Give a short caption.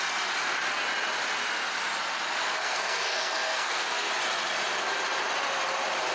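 Terra Gator 8133 self-propelled slurry applicator running steadily across the field.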